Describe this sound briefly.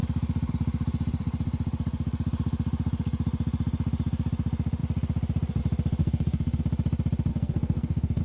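Yamaha Mio i125 scooter's single-cylinder four-stroke engine idling steadily through a Spyker aftermarket exhaust.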